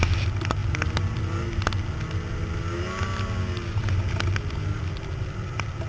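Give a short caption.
Snowmobile engine running at speed, its pitch rising and falling several times as the throttle changes, with scattered ticks of snow and ice striking the machine.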